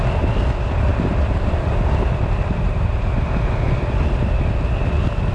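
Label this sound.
road traffic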